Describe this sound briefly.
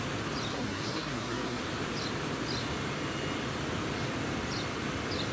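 Steady rumble of road traffic, with a bird giving short, high, falling chirps over and over.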